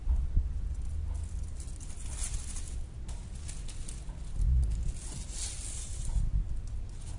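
Cat toy rustled and shaken above kittens: soft crinkling rustles, with two louder bursts about two and five and a half seconds in, over a low steady rumble.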